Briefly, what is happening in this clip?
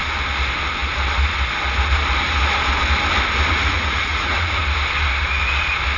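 Steady wind buffeting and rushing over a helmet-mounted camera's microphone on a fast bicycle ride, a deep rumble under a constant hiss.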